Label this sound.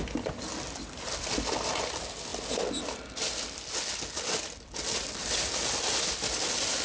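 plastic sheet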